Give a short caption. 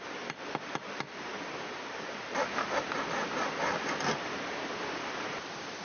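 Hand-tool work on bamboo.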